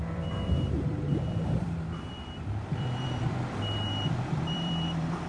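Reversing alarm on a Merlo Panoramic P40.17 telehandler, a high beep repeating a little more than once a second over a low rumble.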